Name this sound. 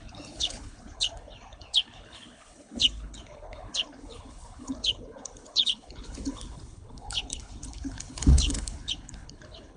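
songbird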